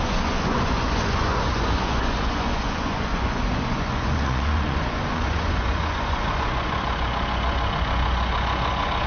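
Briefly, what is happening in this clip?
Road traffic on a city street: cars and vans driving past with a steady low rumble.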